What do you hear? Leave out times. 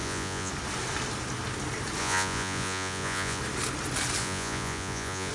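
Dark soy-and-oyster-sauce mixture simmering in a large metal pot, a steady bubbling hiss, as shredded cabbage is dropped in and moved around with a wooden spatula.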